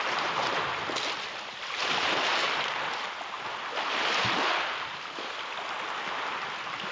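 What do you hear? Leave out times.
Small waves breaking and washing over a shingle beach.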